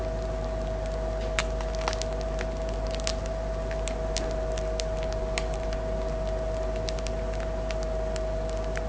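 Freshly baked loaf of bread crackling as its crust cools and contracts ("singing" bread): faint, irregular small clicks and snaps, several a second at times, over a steady faint hum.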